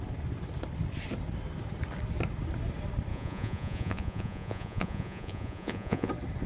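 Steady low background rumble, with scattered small metallic clicks and scrapes as a screwdriver works the screws in the steel housing of a 24 V Leyland starter motor.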